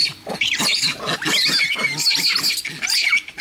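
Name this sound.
monkey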